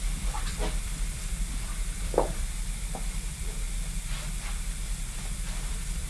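Steady hiss and low hum of a home camcorder recording in a quiet room. A few faint clicks of the camera being handled, and one short knock about two seconds in.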